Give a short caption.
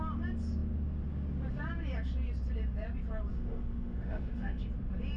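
A minibus engine running steadily, heard from inside the cabin while it drives, with people's voices talking over it.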